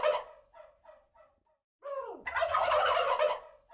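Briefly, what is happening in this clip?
Male turkey gobbling.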